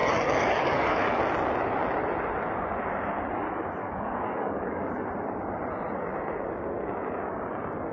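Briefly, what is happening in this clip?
Military jet flying low past.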